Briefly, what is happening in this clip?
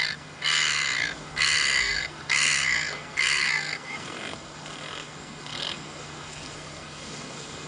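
Caspian terns calling.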